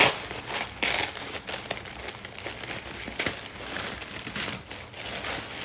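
Tissue paper crinkling and rustling as hands work through the wrapping inside a cardboard box, in irregular bursts, the loudest just after the start and about a second in.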